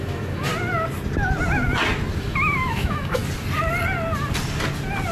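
Newborn puppy crying in a series of about five short, high, wavering squeaks. A sharp knock about two seconds in.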